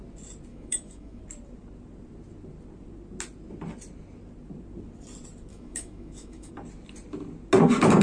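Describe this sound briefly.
Scissors snipping through rubber hose, cutting it into small rings.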